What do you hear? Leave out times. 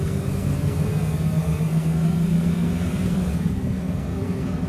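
Dennis Dart SLF bus's diesel engine and Allison automatic gearbox, heard from inside the saloon while the bus is under way.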